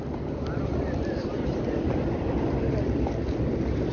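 Steady low outdoor rumble with faint distant voices, without any distinct single event.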